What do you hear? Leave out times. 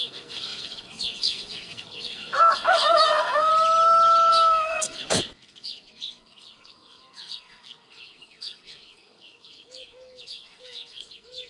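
Morning bird ambience: dense twittering of small birds throughout.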